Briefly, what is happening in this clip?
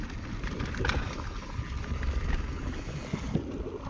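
Transition Patrol carbon mountain bike descending a rough trail: wind buffeting the chest-mounted camera's microphone over the rumble of tyres on dirt and rock, with the bike's chain and frame clattering over bumps and a few harder knocks.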